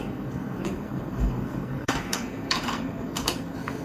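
Light, irregular clicks and taps of plastic and metal from a Herman Miller Aeron chair's armrest as it is slid up and down in its bracket with the adjustment nut loosened. The clicks bunch together in the middle.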